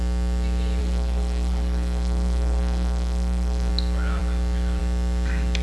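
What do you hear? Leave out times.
Loud, steady electrical mains hum with a stack of even overtones.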